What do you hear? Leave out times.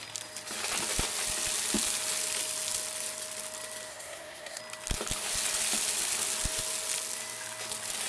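Shark Navigator upright vacuum running with its brush roll spinning, crunching and rattling as it sucks small hard debris up off a shaggy rug. Loud crackling surges, with sharp clicks of bits striking inside, come and go over a steady motor whine as it is pushed back and forth through the pile.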